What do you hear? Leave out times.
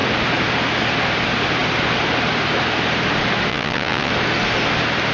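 Aquarium filtration running: a steady rush of falling and bubbling water with a constant low pump hum underneath.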